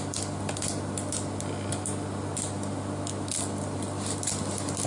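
Squeeze bottle of barbecue sauce being squeezed and drizzled: scattered faint clicks and ticks from the bottle and the spurting sauce, over a low steady hum.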